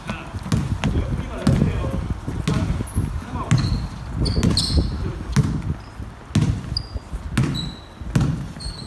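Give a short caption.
Basketball bouncing on a hardwood gym floor during a game, a string of sharp irregular thuds, with short high squeaks of sneakers on the floor.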